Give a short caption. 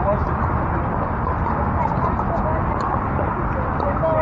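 Pickleball paddles popping the hard plastic ball across several courts, in irregular sharp pops.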